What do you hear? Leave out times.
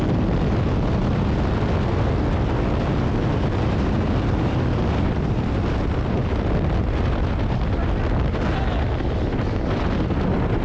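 Steady loud rush of wind and engine drone inside a small jump plane's cabin with the door open at altitude, the wind buffeting the microphone.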